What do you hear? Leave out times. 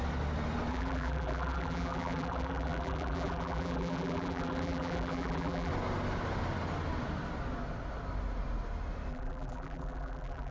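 Büssing DE 74 double-decker bus with its Büssing U10 underfloor diesel engine, running under load and easing off several times, as in driving off and accelerating.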